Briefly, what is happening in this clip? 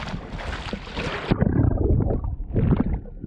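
Water splashing as a person wades through shallow water.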